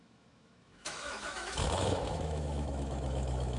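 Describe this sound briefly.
2017 Corvette Stingray's 6.2-litre LT1 V8 starting through its Corsa double-helix X-pipe and NPP exhaust.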